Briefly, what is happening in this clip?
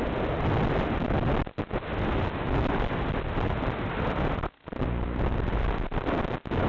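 Loud, rushing wind and propeller noise on the onboard microphone of a Hardcore 31 FPV flying wing in fast, low flight.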